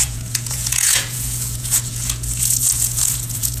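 Hook-and-loop fastener on a back brace's waist strap being pulled and pressed shut, with scratchy ripping rasps, the loudest about a second in, amid fabric rustling.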